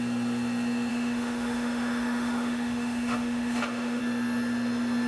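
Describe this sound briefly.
Hunter Revolution tire changer powered up and running.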